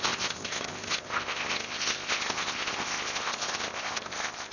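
Plastic crisp bag crinkling and crackling as it is folded and rolled shut by hand, in a dense run of crackles.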